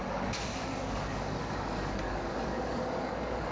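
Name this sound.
engine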